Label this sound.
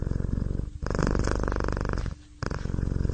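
cat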